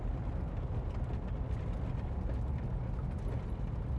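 Steady low rumble of a vehicle driving on a rough dirt road, heard from inside the cabin, with faint small rattles over it.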